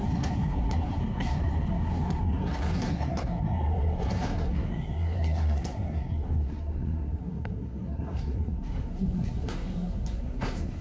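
Tram interior sound as the tram slows for a stop: a steady low rumble with a thin whine that falls slightly in pitch and fades out about six seconds in, over scattered clicks and rattles.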